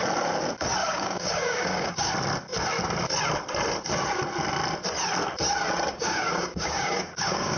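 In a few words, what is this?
impact driver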